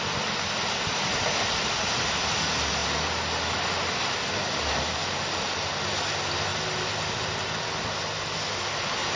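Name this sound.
surf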